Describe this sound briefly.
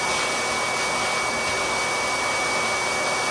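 Electric blower running with a steady rushing noise and a thin high whine, unchanging throughout.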